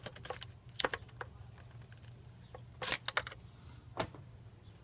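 Plastic wiring-harness connectors and clips on an engine being unclipped by hand: scattered sharp plastic clicks and knocks, a few at a time, over a low steady hum.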